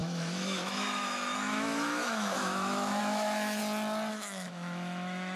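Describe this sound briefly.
Opel Astra and Opel Corsa rally cars driven hard past the camera one after another. Their engines rev up through the gears in repeated rising sweeps, each ended by a sharp drop at a shift or a lift off the throttle.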